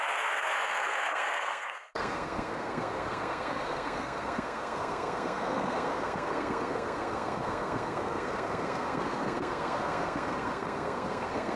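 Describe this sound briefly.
Sea surf washing against a rocky shore, with some wind on the microphone.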